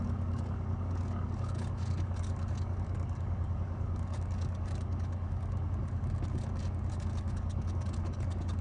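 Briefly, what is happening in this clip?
Cessna 182's piston engine and propeller turning at low power while the aircraft taxis, heard from inside the cockpit as a steady drone.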